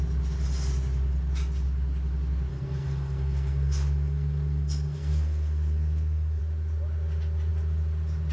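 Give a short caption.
Motorboat engine running steadily under way, a deep drone heard from inside the wheelhouse.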